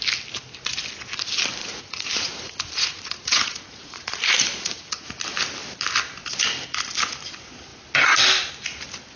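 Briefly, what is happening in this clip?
A plastic compact case clicks open.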